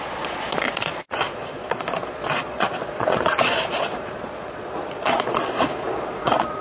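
Irregular scratchy rustling and crinkling with sharp clicks close to the microphone: handling noise on a hand-held action camera. The sound cuts out completely for a moment just under one and a half seconds in.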